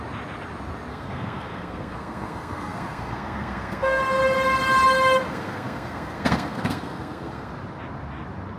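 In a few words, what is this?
car horn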